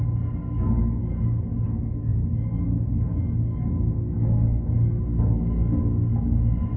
Parallel sonic worlds: Millennium Bridge deep drone, Thames Embankment, London, UK - Millennium Bridge wires singing in the wind
The sound of winds in the wires of the bridge picked up by a contact mic. The percussive sounds are the resonance of footsteps and rolling cases.